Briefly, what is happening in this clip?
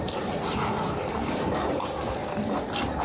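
Chewing and biting into cooked mutton pulled off the leg bone, heard as irregular wet smacks and sharp little clicks.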